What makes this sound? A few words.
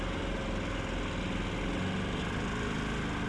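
vehicle engine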